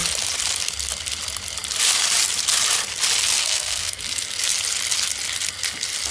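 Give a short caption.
Plastic glove crinkling and rubbing as a hand squeezes and mixes sliced raw beef, an irregular crackling that goes on throughout.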